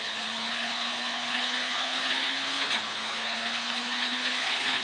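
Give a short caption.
Citroën C2 R2 Max rally car's 1.6-litre four-cylinder engine, heard from inside the cabin under hard acceleration.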